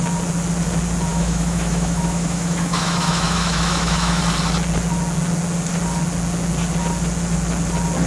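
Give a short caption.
Operating-room background.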